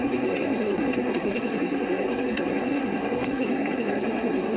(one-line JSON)
{"title": "sloter meer: boat ride - the city, the country & me: boat ride on the sloter meer", "date": "2012-07-28 15:48:00", "description": "contact mic on hull\nthe city, the country & me: july 28, 2012", "latitude": "52.91", "longitude": "5.63", "altitude": "254", "timezone": "Europe/Amsterdam"}